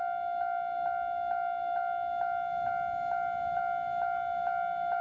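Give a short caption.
Level crossing warning bell ringing steadily the whole time.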